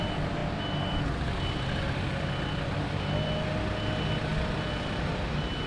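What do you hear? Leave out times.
Schaffer 2428 mini articulated loader's engine running as the machine backs up.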